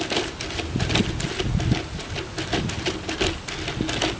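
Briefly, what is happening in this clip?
Small brushless-motor quadruped robot (mjbots quad A1) walking: rapid, irregular clicking and tapping from its feet and legs over a steady hum from its motors, with a few dull low thumps.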